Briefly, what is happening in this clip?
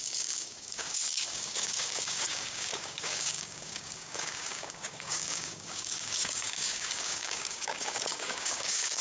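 Footsteps crunching through dry leaf litter and twigs on a woodland floor, an uneven run of steps, with the rustle of brushing past undergrowth.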